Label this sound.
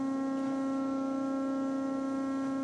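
drone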